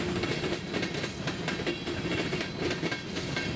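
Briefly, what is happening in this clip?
Empty coal hopper cars of a freight train rolling past at speed: a steady, loud rumble of steel wheels on rail, thick with rapid clicking.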